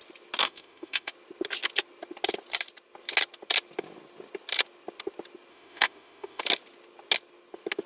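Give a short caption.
Small objects being handled and set down while a sewing table is tidied: irregular clattering, clicks and knocks of hard items, with a few busier rattling stretches. A faint steady hum runs underneath.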